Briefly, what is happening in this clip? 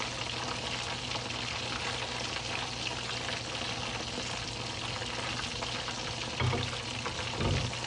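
Cornstarch-coated chicken wings deep-frying in hot oil in a wok, a steady sizzle: their first, short frying pass.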